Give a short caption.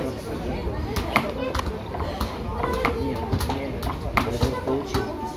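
Indistinct voices calling out across an outdoor football pitch during play, with scattered short, sharp knocks.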